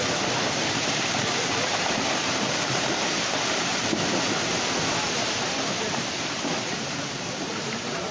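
Landslide debris flow of mud and water pouring down a forested hillside: a steady, loud rushing roar that eases slightly near the end.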